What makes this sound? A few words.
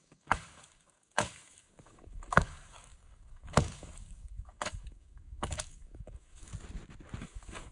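axe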